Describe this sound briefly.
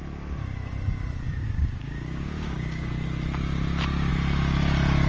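A motorcycle approaching and passing close by.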